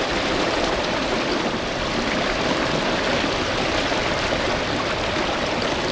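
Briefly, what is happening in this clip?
Steady rush of water and wind noise around a kayak on open water.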